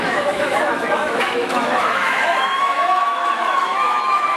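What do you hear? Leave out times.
Crowd cheering and shouting.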